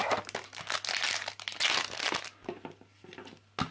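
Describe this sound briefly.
Foil wrapper of a Yu-Gi-Oh! booster pack crinkling and tearing as it is opened. It comes in two spells.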